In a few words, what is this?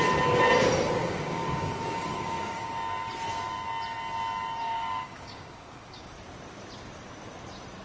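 level crossing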